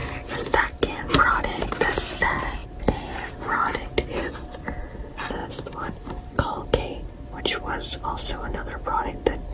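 A woman whispering softly, with scattered small clicks throughout.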